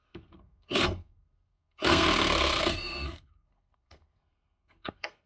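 Cordless impact gun on a T45 Torx bit, blipped briefly about half a second in, then run for about a second and a half to spin out the upper rear seat-belt anchor bolt, followed by a few small clicks.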